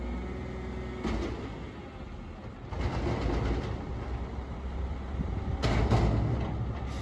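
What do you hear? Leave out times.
Diesel engine of a Mack MR front-loader garbage truck with a McNeilus Atlantic body running.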